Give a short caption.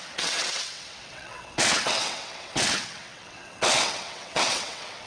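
Consumer fireworks: a ground fountain hisses and crackles steadily.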